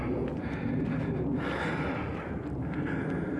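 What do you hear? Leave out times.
A person breathing hard and loudly close to the microphone, several long breaths in a row, while walking uphill.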